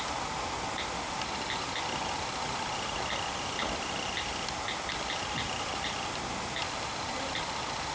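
iPad on-screen keyboard clicking as a password is typed, a short tick for each key press coming at an uneven typing pace, about a dozen in all, over a steady low hiss.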